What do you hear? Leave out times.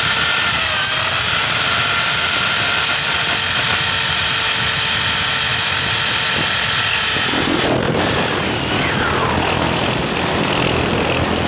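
Electric hand drill boring into steel angle iron with a twist bit: the motor whine rises and falls in pitch as the trigger is worked.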